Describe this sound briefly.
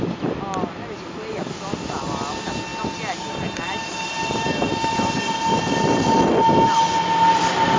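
TRA EMU700 electric multiple unit pulling out of the platform.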